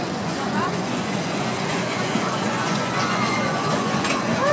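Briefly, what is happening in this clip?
Fairground din around a running kiddie roller coaster: a steady mix of ride noise and crowd.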